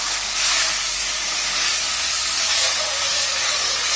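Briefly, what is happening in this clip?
Rabbit pieces and chopped garlic sautéing in olive oil in a stainless steel pot: a steady sizzle.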